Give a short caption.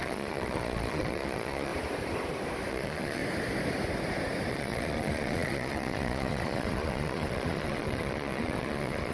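Floodwater of a river rushing out through an opened sandbar into the sea, with waves breaking at the mouth: a steady wash of moving water. Wind buffets the microphone throughout.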